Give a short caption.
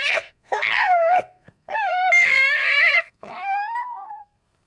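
A series of high-pitched, wavering vocal cries, about five in a row, cut apart by short silences.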